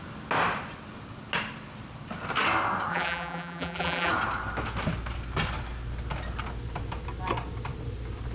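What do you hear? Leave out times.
Folding wooden attic ladder being pulled down and opened.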